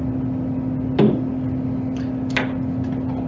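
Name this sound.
bottle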